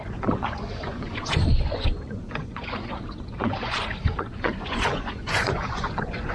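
Water sloshing against a fishing kayak's hull, with scattered clicks and knocks from the boat and gear and one heavier low thump about one and a half seconds in.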